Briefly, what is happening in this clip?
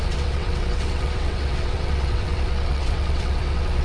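Scania Omnicity single-deck bus running along the road, heard from inside the passenger saloon: a steady low engine and drivetrain rumble with road noise.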